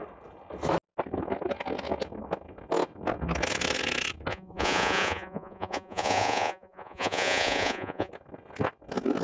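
Workshop handling noise: a couple of sharp knocks, then a run of short scraping and rattling bursts about a second apart, as tools and car body parts are handled.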